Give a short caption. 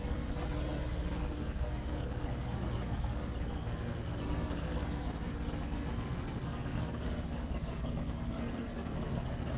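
PZL-104 Wilga's radial engine and propeller running at high power, heard from inside the cockpit during the takeoff run and climb-out.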